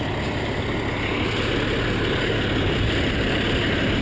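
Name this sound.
truck engine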